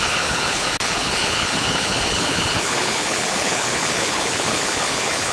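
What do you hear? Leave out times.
F-35B's F135 jet engine running on the deck with a high turbine whine.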